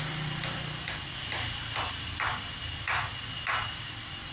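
Footsteps on a concrete floor at walking pace, light at first and then a few heavier steps in the middle, over a low steady hum.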